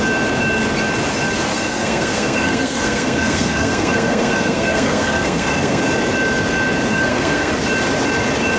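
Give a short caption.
Freight train of autorack cars rolling past at close range: a steady rumble and rattle of steel wheels on rail.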